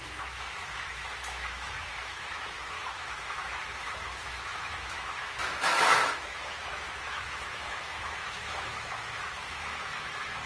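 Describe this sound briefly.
Food sizzling and crackling steadily in hot oil in a wok on a stove.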